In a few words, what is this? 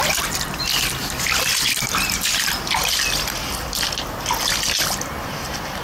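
footsteps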